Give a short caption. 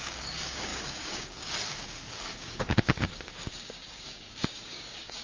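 Plastic wrapping rustling and crinkling as wrapped fairing panels are handled in a cardboard box.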